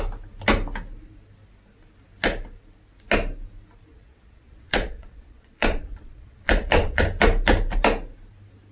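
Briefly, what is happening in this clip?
Two-gang wide rocker wall light switch being pressed on and off, switching the room lights.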